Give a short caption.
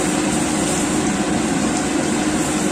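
Chicken wing and potato curry simmering in a frying pan.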